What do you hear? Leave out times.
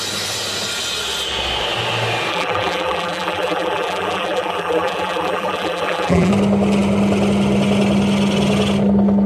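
Table saw cutting birch plywood.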